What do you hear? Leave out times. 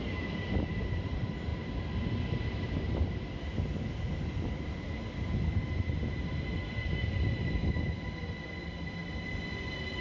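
ÖBB class 1116 Taurus electric locomotive pulling away with a train of sleeper coaches.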